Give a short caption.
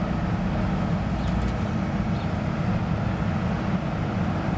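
A heavy machine's diesel engine running steadily.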